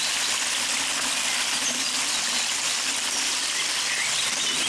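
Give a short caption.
Pond water spilling over the rim of a concrete overflow drain into its chamber: a steady splashing rush. A few short bird chirps sound over it.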